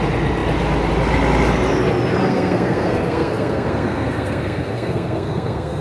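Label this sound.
vehicle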